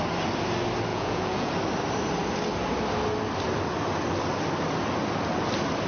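Steady low rumble with a hiss over it: the ambient noise of walking through a covered shopping arcade.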